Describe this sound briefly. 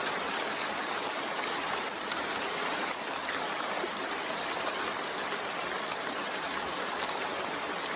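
Steady rain falling on a wet surface with standing water, an even hiss of drops that holds level throughout.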